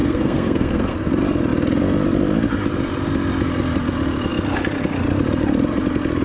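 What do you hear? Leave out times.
Motorcycle engine running steadily under way, holding an even pace without big revs.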